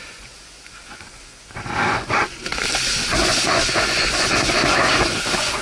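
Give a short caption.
Skis hissing through deep powder snow.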